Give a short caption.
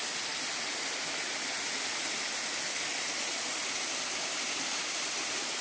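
Waterfall: a steady rush of falling water that holds even throughout.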